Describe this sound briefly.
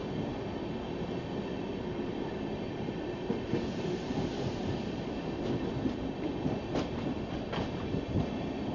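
Loknayak Express running, heard from the open coach door: a steady rumble with the wheels clacking over rail joints.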